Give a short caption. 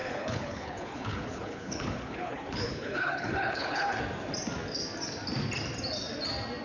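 A basketball dribbling on a hardwood gym court, with brief high squeaks, under constant spectator chatter and calls echoing around the gym.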